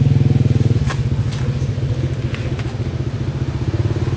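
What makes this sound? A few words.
engine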